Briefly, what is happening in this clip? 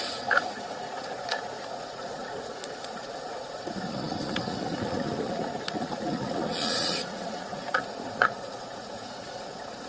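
Scuba diver breathing through a regulator underwater.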